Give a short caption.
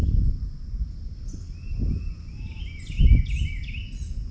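A songbird singing two bouts of quick, repeated chirping phrases over a steady high insect drone.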